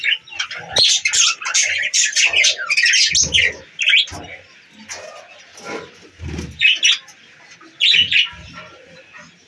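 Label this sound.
budgerigar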